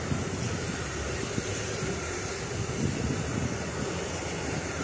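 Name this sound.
freight train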